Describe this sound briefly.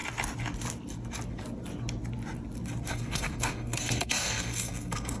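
Pizza-cutter wheel rolling through a crisp, pan-cooked flatbread pizza crust on a plate.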